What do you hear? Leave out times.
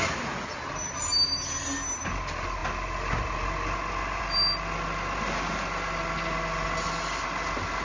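Iveco side-loader garbage truck running in steady diesel rumble, with a constant high whine on top.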